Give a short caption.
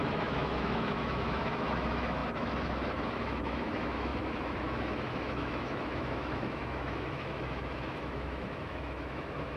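BR Class 52 'Western' diesel-hydraulic locomotive D1013 running past close with its train of coaches. Its twin Maybach diesel engines run under the clatter of wheels over the track.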